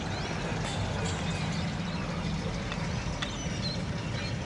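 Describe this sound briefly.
Steady outdoor background noise with faint, scattered bird chirps and a low hum.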